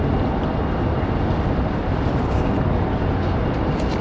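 Steady low background noise of a room, an even hum and hiss with no distinct events.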